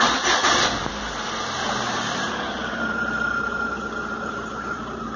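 Citroën Xsara Picasso engine started from inside the cabin: the starter cranks about a third of half a second in, the engine catches within about a second and settles into a steady idle. A thin steady whine sits over the idle from about two and a half seconds in.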